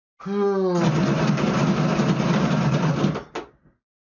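A pair of dice being rolled in a round dice bowl. A brief falling tone about half a second in is followed by a dense rattle of about two seconds, and a single click as the dice come to rest.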